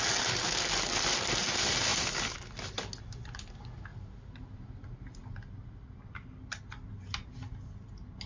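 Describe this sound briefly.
Thin white plastic wrapping crinkling and rustling as it is pulled off a folded smartphone gimbal.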